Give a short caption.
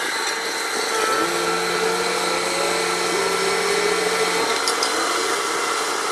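Construction machinery running.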